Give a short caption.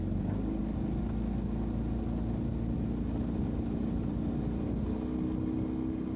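Outboard motor of a motorboat running steadily, heard from on board, its hum shifting in pitch a couple of times.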